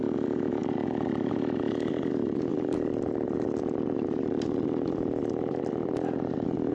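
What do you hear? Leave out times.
Petrol chainsaw working into a dry teak trunk.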